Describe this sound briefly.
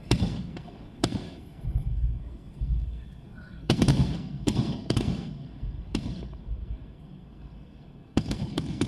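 Aerial firework shells bursting overhead: a series of sharp bangs in irregular clusters, each trailed by a low rolling echo.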